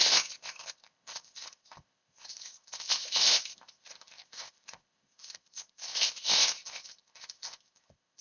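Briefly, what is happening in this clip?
Foil wrappers of Panini Prizm retail basketball card packs being torn open one after another.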